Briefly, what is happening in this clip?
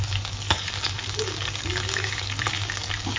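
Masala-coated chicken drumsticks shallow-frying in hot oil in a pan: a steady sizzle with scattered crackles and a few sharp pops of spitting oil, as the marinade cooks until its raw smell is gone.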